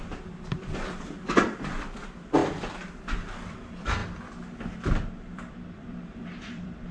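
Several dull knocks and thuds, roughly one a second, fading out after about five seconds, over a steady low hum.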